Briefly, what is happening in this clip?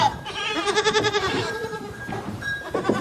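A lamb bleating over and over, a run of quavering, wavering bleats one after another with short gaps between them.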